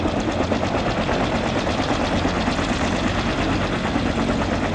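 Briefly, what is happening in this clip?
Fuji-Bell 204B-2 helicopter's single turboshaft engine running during start-up, with its two-bladed main rotor turning and making a fast, even thumping.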